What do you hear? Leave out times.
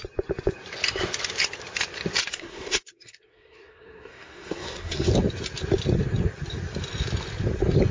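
Via ferrata gear clinking: metal carabiners and lanyard tapping and sliding along the steel safety cable in scattered sharp clicks, with scraping and crunching of boots on loose limestone rock.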